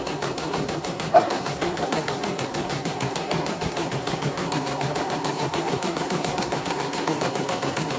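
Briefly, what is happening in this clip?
CNY computerized embroidery machine stitching a test design at its 450 stitches-per-minute setting: a fast, even chatter of needle strokes over the hum of its motor.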